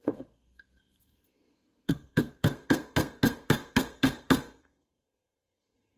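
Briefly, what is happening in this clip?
A nail being hammered into a wooden rod with a Nikon Z9 camera body instead of a hammer: a few single knocks and some clattering.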